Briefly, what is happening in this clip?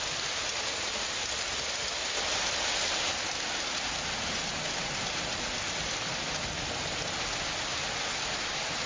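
Heavy rain pouring steadily onto trees and pavement.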